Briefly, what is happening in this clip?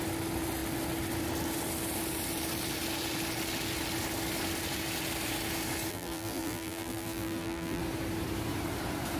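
Steady mechanical hum carrying a constant low tone, with water from a pipe splashing onto concrete and over hands rinsing dates.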